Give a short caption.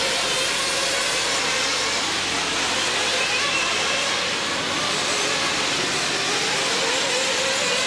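A pack of 1/8-scale nitro RC truggies racing together: many small glow-fuel engines whining and revving at once in one continuous dense din, with single engines rising and falling in pitch as they accelerate and back off.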